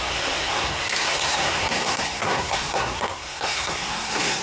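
Metal spatula scraping and tapping against a steel kadai while a boiled banana flower and potato mixture is stirred and fried, over a steady sizzle. The scrapes start about a second in and repeat every fraction of a second.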